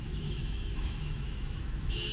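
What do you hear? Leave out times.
A car driving in city traffic, heard from inside the cabin: a steady low rumble of engine and road noise.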